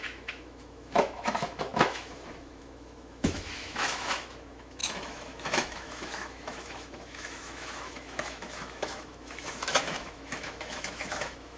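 Oats and cookie dough being stirred in a stainless steel mixing bowl, with irregular clinks and scrapes of a metal spoon against the bowl and one louder knock partway through.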